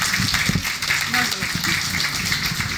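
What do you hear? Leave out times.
Audience applauding.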